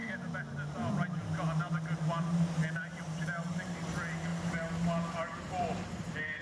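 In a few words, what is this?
race car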